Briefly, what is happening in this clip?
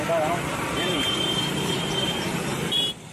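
Busy street background.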